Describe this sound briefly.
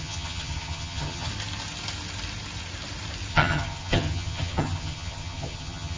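Shredded potato frying in a pan of hot olive oil, sizzling steadily.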